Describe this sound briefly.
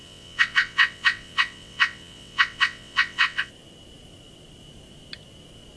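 Hen turkey clucks and yelps made on a hunter's turkey call: two single sharp notes.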